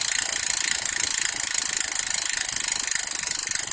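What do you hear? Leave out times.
Freehub of a Giant P-R2 rear wheel clicking as the wheel coasts with the cassette held still: a fast, even stream of ratchet clicks, mostly high-pitched.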